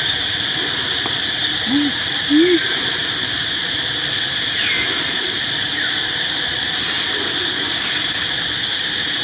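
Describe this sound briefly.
A steady, high-pitched insect chorus.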